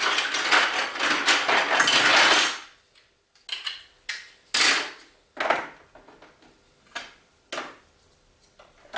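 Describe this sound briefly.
Clattering and clicking from a Duplo-block marble run: separate sharp knocks and clicks.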